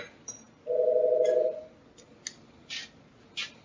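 Small metallic clicks and taps of socket head cap screws and a hex key being fitted into the front cover of a Bridgeport mill head, about five in all. About a second in there is a steady buzzing tone lasting about a second.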